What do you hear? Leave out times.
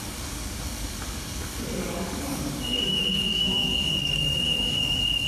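Santiago Metro CAF AS-2014 subway train departing a station.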